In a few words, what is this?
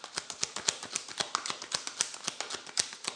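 playing cards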